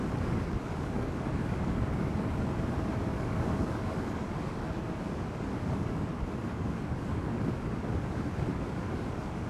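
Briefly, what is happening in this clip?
Steady wind rush on the microphone and road noise from a LiveWire S2 Del Mar electric motorcycle cruising at about 75 mph.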